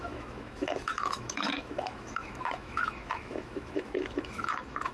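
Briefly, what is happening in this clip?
Close-up crunching and chewing of hard, dry clay-like bars.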